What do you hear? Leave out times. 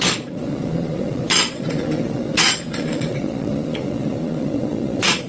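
Hand hammer striking a chisel held against red-hot steel to cut a line.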